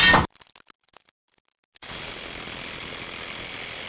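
A single short, sharp metallic clink at a small metal-cutting band saw as the steel bar and saw are handled, then a second and a half of dead silence, followed by a faint steady hiss with thin high whines.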